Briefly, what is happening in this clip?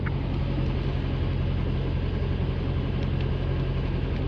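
Outrigger fishing boat's engine running steadily under way.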